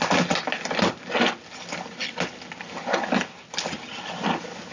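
Plastic bag and packaging rustling and crinkling as hands rummage inside, in irregular crackles.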